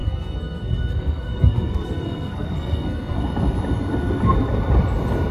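Hiroden Green Mover APEX articulated low-floor tram rolling slowly through a sharp street-track curve: a steady low rumble of wheels on rail with a faint steady high-pitched whine above it and a few short knocks.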